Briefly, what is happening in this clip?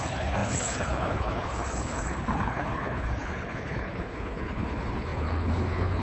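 Street traffic: cars and other vehicles passing on a busy road, a steady road noise with a low engine rumble.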